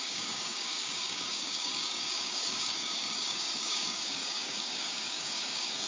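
Oxyacetylene torch flame hissing steadily as it heats the edge of a Damascus steel knife blade for differential edge hardening.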